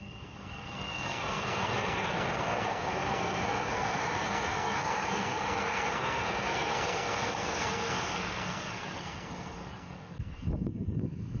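Passenger train passing along the track: a steady rush that builds, holds for several seconds and then fades away. In the last couple of seconds wind buffets the microphone in low, uneven gusts.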